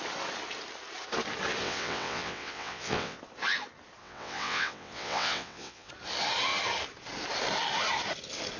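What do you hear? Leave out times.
Zippers being pulled and heavy nylon fabric rustling and scraping, in uneven bursts, as a Trap Overland awning side wall is taken out of its storage bag and fitted to the awning.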